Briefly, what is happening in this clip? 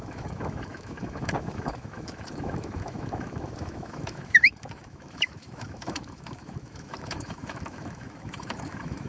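An engine running steadily.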